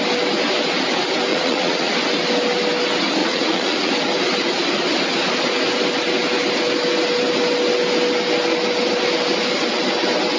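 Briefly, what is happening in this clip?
Steady industrial noise of a running CPP cast film extrusion line's motors and blowers: an even rushing noise with a steady hum running through it.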